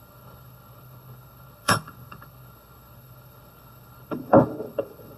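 A sharp single click, then about two and a half seconds later a louder knock followed by a few light taps as a solid turned aluminium ball is set down on a mat among other aluminium balls.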